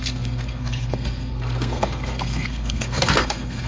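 Hands handling a small cardboard box, its flaps and the paper inside rustling, with a short burst of crackling a little past three seconds in. A steady low hum runs underneath.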